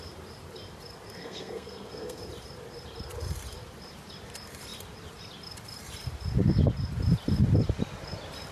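An insect chirping steadily in a high, evenly repeated pulse, while a garden hoe scrapes and chops through soil and grass, loudest in two bouts near the end.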